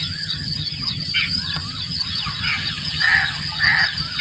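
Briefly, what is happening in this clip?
Outdoor countryside ambience: birds chirping and calling over a steady high-pitched insect drone.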